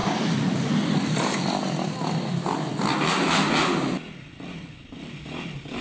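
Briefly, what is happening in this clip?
Motorcycle engine running loudly.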